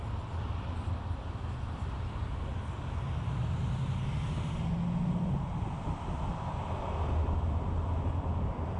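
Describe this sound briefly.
Road traffic: cars passing close by on a multi-lane road, a steady rumble of engines and tyres that swells as vehicles go past.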